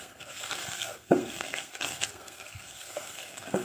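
A utensil stirring and folding sponge-cake batter of beaten egg whites and flour in a metal bowl: faint scraping and squelching, with a sharp knock against the bowl just over a second in and a couple of lighter taps later.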